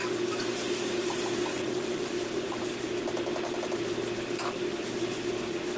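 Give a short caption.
Grill cleaner sprayed onto a hot flat-top griddle, sizzling and crackling as it flashes to steam. It sits over a steady mechanical hum, with a few sharp clicks.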